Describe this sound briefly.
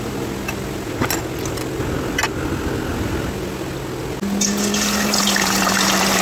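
Potato slices deep-frying in hot oil.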